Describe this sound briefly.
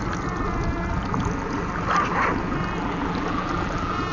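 Wind buffeting the microphone over choppy water, with a Yamaha outboard motor running on the boat.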